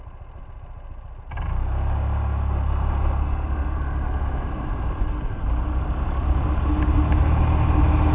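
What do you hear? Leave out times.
Motorcycle engine idling.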